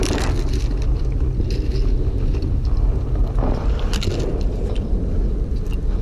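Footsteps on railway track ballast: gravel crunching underfoot in irregular bursts, loudest at the start and again about three and a half seconds in, over a steady low rumble.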